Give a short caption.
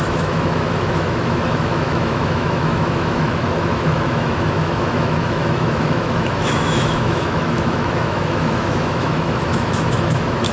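Desk circulator fan running steadily with a low hum, used to blow solder fumes away from the workbench. A few short runs of light clicking from small tools and parts being handled come and go over it.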